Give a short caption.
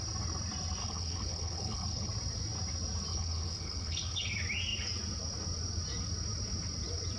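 Insects trilling in one steady, unbroken high tone.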